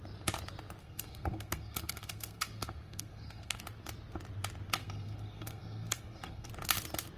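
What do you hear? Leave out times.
Wood fire crackling in the firebox of a brick wood-burning cookstove, sawn wooden boards burning. Irregular sharp pops and snaps come thick and fast over a steady low rumble.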